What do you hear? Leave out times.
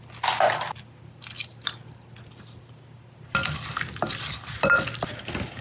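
Raw chicken drumsticks being handled in a glass bowl and marinade ingredients added.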